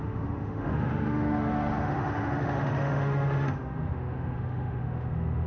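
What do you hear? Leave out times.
Interior drone of a 2011 New Flyer D60LFR articulated bus under way at freeway speed: its Cummins ISL 9.8 diesel engine running steadily with road noise and a steady transmission whine.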